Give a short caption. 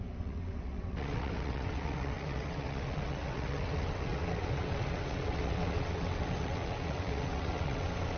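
Ford F-350 Super Duty's 6.2-litre gasoline V8 idling steadily.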